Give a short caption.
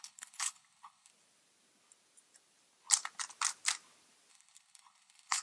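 Stickerless 3x3 speed cube being turned quickly by hand: five quick runs of four or five sharp clicking layer turns, with short pauses and a few faint single clicks between them.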